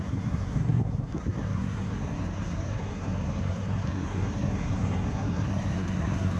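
Toyota Corona's carburetted four-cylinder engine idling steadily with the hood open, just before its carburettor idle air screw is adjusted to cure rough running.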